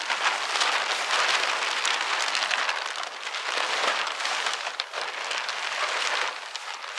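Large white plastic tarp rustling and crinkling continuously as it is pulled and dragged over a wooden frame.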